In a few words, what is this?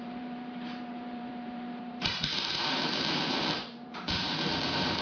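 welder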